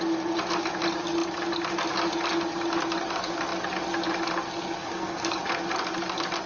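Singer Fashion Mate 360 sewing machine's motor running steadily while it winds a bobbin on the bobbin winder: a constant hum with a busy mechanical rattle over it.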